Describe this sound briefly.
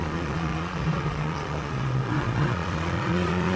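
Two-stroke snowmobile engine running along a trail, its pitch rising and falling again and again as the throttle is worked.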